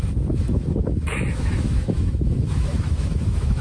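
Wind buffeting the phone's microphone: a loud, steady low rumble with no let-up.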